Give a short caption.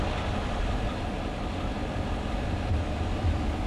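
Wind rumbling on the microphone over a steady low outdoor rumble.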